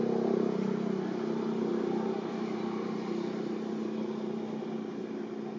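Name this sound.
vehicle engine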